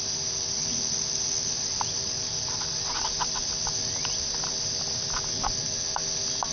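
Steady evening chorus of crickets over a faint low hum, with scattered small clicks from about two seconds in and two sharp, louder clicks near the end.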